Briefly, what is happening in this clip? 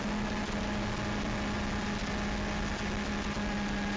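Motorcycle engine running steadily at road speed under heavy wind rush on the onboard microphone.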